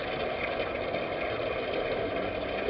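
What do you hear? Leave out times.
A steady mechanical hum made up of several held tones, unchanging in level.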